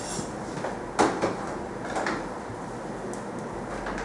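A few light clicks and knocks from handling, the loudest just over a second in, over a steady low background.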